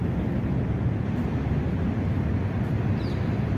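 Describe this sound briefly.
Steady outdoor background rumble, the kind of mixed wind, distant traffic and sea noise heard while walking, with three faint short high chirps at intervals.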